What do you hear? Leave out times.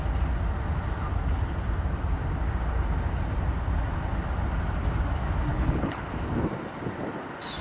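Two Norfolk Southern diesel-electric locomotives running light, their engines giving a steady low rumble as they approach on the track.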